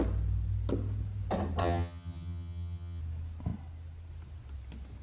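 Small metallic clicks and taps from a screwdriver and carburetor parts being handled on a workbench, about six in all and sharpest near one and a half seconds in, over a steady low hum.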